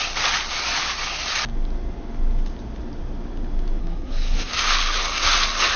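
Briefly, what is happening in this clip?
A plastic-gloved hand tosses shredded cabbage with a sticky chili-paste sauce in a glass bowl, making a rustling crinkle of the glove and leaves.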